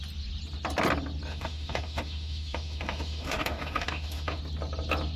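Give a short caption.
Irregular metallic clicks and clinks of a socket wrench and extension working the spark plugs out of a Toyota Land Cruiser's inline-six engine, which is not running.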